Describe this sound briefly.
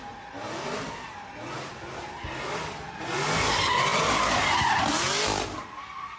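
Car doing donuts.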